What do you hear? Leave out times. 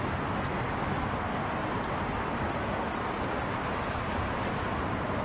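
A few sharp knocks.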